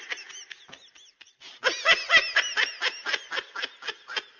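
High-pitched laughter in rapid ha-ha pulses, several a second. A short spell at the start is followed by a longer, louder run from about one and a half seconds in that fades near the end.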